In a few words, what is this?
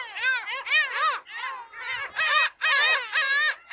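bird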